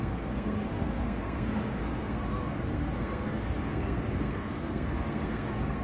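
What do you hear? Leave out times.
Fire trucks' diesel engines running steadily at the scene: a dense, even rumble with a low hum and a thin steady whine.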